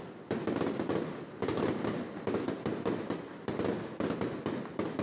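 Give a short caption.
Fireworks display: a few separate bangs.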